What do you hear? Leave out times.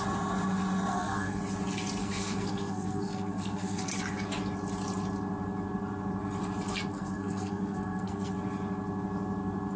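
Steady electric hum of a Grainfather all-in-one brewing system's recirculation pump during the mash, with faint trickling of wort and a few light scrapes of the stirring paddle.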